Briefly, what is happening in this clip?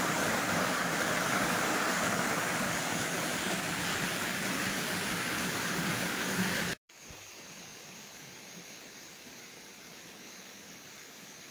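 Waterfall running, a loud steady rush of falling water.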